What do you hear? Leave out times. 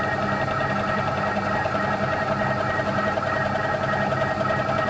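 TOS FNK25A milling machine running steadily, its face cutter taking a slow, light finishing pass across an aluminium cylinder head: a constant machine whine with several steady tones and no change in pitch.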